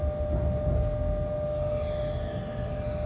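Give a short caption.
Locomotive running on the track, heard from the cab.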